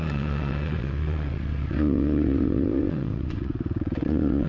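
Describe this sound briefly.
Dirt bike engine being ridden hard off-road, its pitch rising and falling over and over as the throttle is worked, with rattling and knocks from the bike over rough ground.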